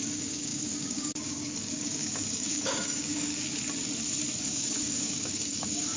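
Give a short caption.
Vegetables sizzling steadily as they fry in a pan, with a few short knocks of a wooden spatula against the pan as they are stirred.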